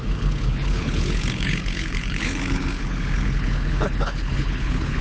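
Steady engine drone and road rumble of a Ford Super Duty pickup, heard from inside its cab while driving, with a couple of short clicks about four seconds in.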